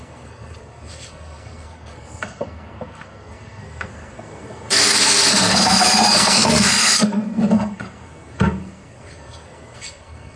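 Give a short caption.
Cordless drill boring a half-inch hole through the bottom of a plastic 5-gallon bucket.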